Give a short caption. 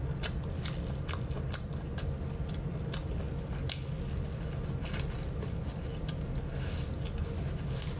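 Close-miked chewing and wet mouth sounds of a person eating braised pork chunks: small smacks and clicks scattered throughout over a steady low hum.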